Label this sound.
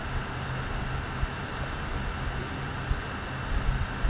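computer mouse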